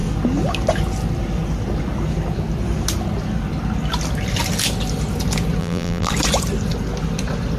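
Water dripping and trickling around a wire-mesh fish trap being set in shallow muddy water, with a few sharp ticks, the loudest about five seconds in.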